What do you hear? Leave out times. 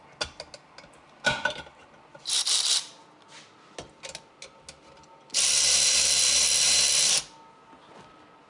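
Scattered metallic clicks and clanks of hand tools on engine fasteners.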